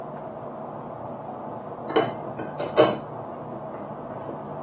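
A few faint clinks of a metal spoon and fork against a glass bowl, bunched together about two to three seconds in, over quiet room tone.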